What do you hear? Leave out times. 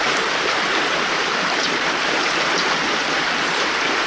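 Small trout stream flowing steadily over shallow riffles: a constant rushing of water, with faint small ticks now and then.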